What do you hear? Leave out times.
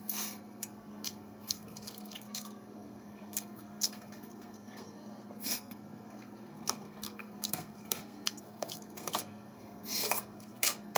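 A person eating rice and grilled eggplant: chewing and mouth sounds, with scattered short clicks and scrapes of a spoon and fingers against a metal rice pot and a steel sauce bowl. A steady low hum runs underneath.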